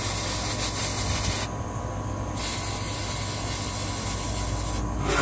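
MIG welding on steel: the arc hisses and crackles steadily, in two runs with a short break about two seconds in.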